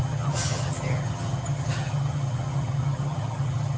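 A steady low hum, with two brief soft noises about half a second and two seconds in.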